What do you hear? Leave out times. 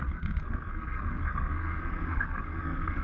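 Peterbilt truck's diesel engine running steadily while the truck drives at town speed, with road and wind noise.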